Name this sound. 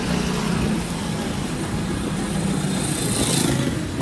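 motorcycle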